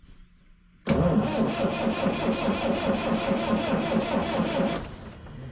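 Detroit Diesel Series 50 inline four-cylinder diesel cranking on its starter for about four seconds without firing, a steady rhythmic churn that begins about half a second in and cuts off suddenly. It is a crank-no-start.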